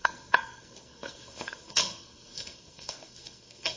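A metal spoon and a spatula clicking and scraping against a nonstick wok as egg and sausage are spread over rice paper: a handful of light, irregular taps.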